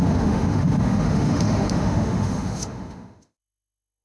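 Steady low rumble of road and engine noise heard from inside a moving car, fading out about three seconds in to silence.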